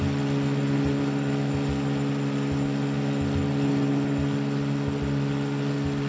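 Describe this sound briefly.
A sailboat's motor running steadily, an even low drone that does not change in pitch.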